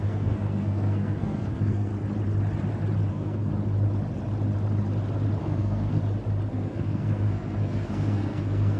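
Motorboat under way, its engine running with a steady low hum over the rush of wind and choppy water.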